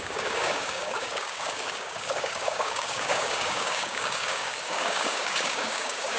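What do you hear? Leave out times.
Muddy water sloshing and splashing as an elephant mother and calf struggle and churn about in a flooded well.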